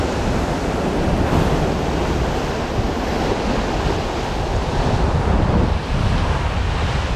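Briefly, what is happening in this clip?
Ocean surf breaking and churning against a rocky shore, a steady loud wash of water, with wind buffeting the microphone.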